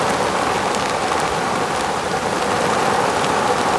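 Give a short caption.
Heavy thunderstorm rain pouring down steadily, so loud.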